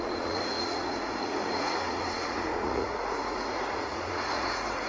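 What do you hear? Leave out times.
Transall C-160 transport aircraft's two Rolls-Royce Tyne turboprop engines running as it taxis.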